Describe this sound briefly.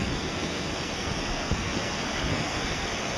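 Steady rushing of ocean surf, with wind rumbling on the microphone.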